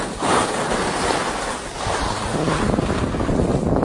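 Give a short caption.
Wind rushing over the microphone of a skier going down a piste, mixed with the hiss and scrape of skis on snow.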